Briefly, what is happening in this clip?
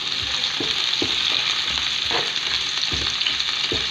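Sliced onions and garlic sizzling in a frying pan.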